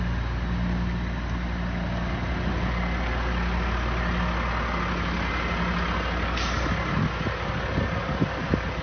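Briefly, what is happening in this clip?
Heavy diesel construction equipment and semi-trucks running steadily.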